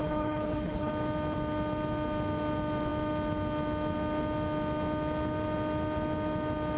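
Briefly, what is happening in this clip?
Motor and propeller of a radio-controlled aircraft running at a steady throttle, heard from the onboard camera: a constant buzzing drone at one pitch over a steady low rushing noise.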